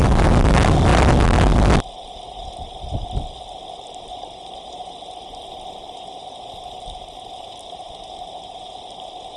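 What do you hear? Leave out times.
Tropical-storm wind and heavy rain buffeting an outdoor camera's microphone as a loud, steady roar.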